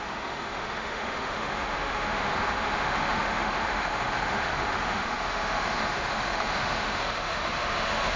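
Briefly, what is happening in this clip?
2002 Freightliner FL80 vactor truck's diesel engine idling steadily.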